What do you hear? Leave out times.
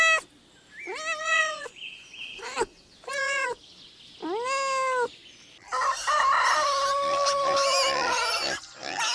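A run of farm animal calls.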